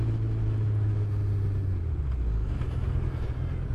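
Suzuki Hayabusa's inline-four engine running as the motorcycle is ridden, its note falling in pitch about halfway through.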